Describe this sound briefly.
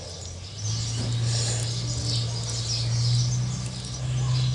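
Small birds chirping and calling, over a loud low steady hum that breaks off and resumes several times.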